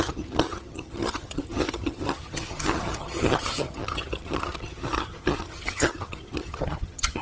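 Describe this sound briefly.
Close-miked biting into a block of soft powdery ice and chewing it: a dense, unbroken run of crunches and crackles.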